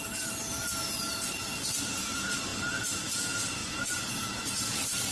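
Glue-laminating toilet paper and kitchen towel converting line running: a steady machine hum with a steady high whine and irregular sharp ticks.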